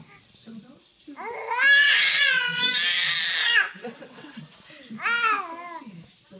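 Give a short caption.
A baby girl vocalising in high-pitched, crying babble.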